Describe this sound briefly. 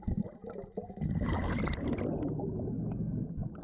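Scuba diver breathing through a regulator underwater.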